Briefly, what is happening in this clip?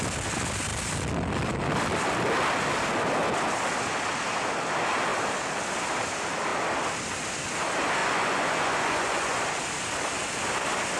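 Wind noise on a skydiver's helmet camera.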